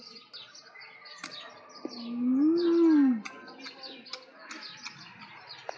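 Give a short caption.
Small birds chirping over and over.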